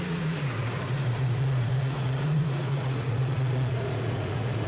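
Turbocharged diesel engine of a Limited Pro Stock pulling tractor running hard under full load as it drags the weight sled. Its pitch steps down a little about a second in and again near the end.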